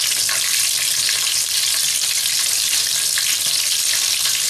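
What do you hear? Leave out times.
Hot oil sizzling and crackling steadily around flour-coated chicken pieces shallow-frying in a pan.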